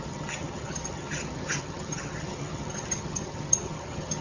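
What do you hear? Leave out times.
Metal spatula scraping and tapping against a porcelain Büchner funnel as dried crystals are scraped out: light scratches and small ticks.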